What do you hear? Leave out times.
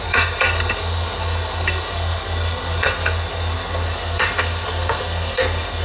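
Pieces of fried eggplant being set into a glass dish: a dozen or so light, irregular clicks and taps against the glass and container, over a steady low hum and a faint sizzle from the simmering pan.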